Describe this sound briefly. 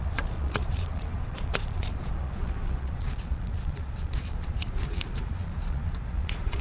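Fillet knife cutting into a steelhead along its back.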